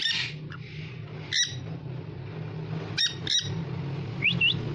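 Dusky conures calling: four short call notes, the last two close together, then a quick rising squeak near the end, over a steady low hum.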